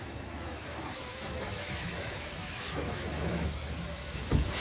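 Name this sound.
water spray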